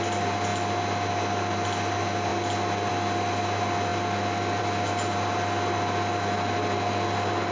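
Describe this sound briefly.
Steady electrical hum and high whine from an electric torsion testing machine's drive.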